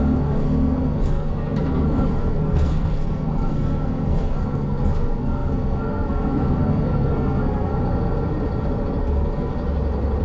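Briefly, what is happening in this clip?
Ride inside a city bus under way: a steady low engine and road rumble, the engine note rising and falling as the bus speeds up and slows.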